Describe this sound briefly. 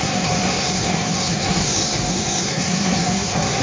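Dual-head laser cutting machine running steadily: a constant whir and hiss with a hum and a thin, steady whine as its laser heads move across the sheet.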